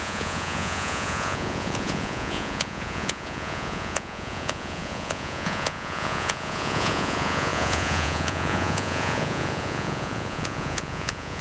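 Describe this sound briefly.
Steady road traffic noise from vehicles passing on a highway, with scattered sharp knocks and clicks.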